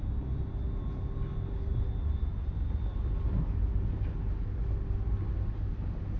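Steady low rumble of vehicle noise inside a long brick pedestrian underpass, with a faint high whine that stops about three seconds in.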